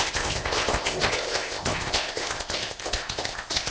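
An audience applauding: many hands clapping densely and steadily, with faint voices underneath.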